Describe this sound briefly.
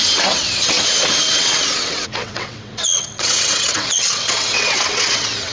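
Makita cordless drill boring bolt holes through a thin steel cover plate, with the bit whining in the metal. The drilling comes in two runs.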